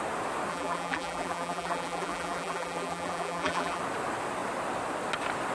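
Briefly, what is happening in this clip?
Steady rushing of a fast, shallow river over stones, with a handful of sharp clicks at irregular intervals.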